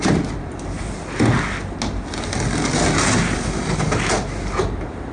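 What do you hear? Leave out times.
Large cardboard TV box being handled and shifted.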